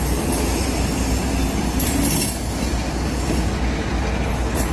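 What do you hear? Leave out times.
Freight train of tank cars rolling slowly past: steel wheels running steadily on the rails, with a few clacks at the rail joints.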